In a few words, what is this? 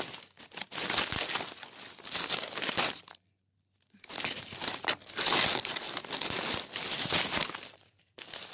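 phone handling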